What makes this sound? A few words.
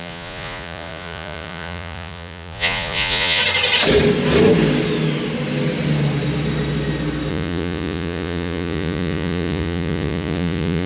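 truck engine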